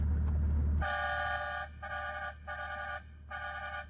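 Truck horn kit sounding a chord of several steady notes in blasts: one longer blast starting about a second in, then three shorter ones. Under it runs a low engine hum.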